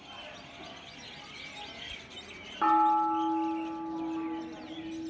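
A large pagoda bell struck once about two and a half seconds in, ringing on with a deep steady hum and several higher tones that fade slowly. Small birds chirp throughout.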